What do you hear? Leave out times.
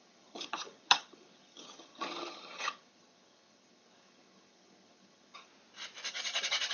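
Whole nutmeg grated on a fine rasp grater.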